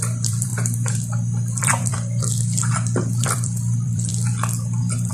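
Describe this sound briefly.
Fingers kneading and squishing curry-soaked rice on a plate, giving irregular sticky, wet clicks and smacks. Under it runs a steady low hum.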